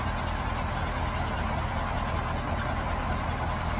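Diesel engine of a KAMAZ crane truck running steadily while it powers the truck-mounted crane.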